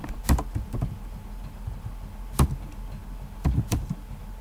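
Computer keyboard keys pressed one at a time: a few sharp clicks, one about half a second in, one near the middle and two in quick succession near the end.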